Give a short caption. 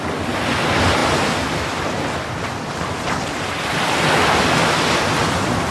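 Ocean surf.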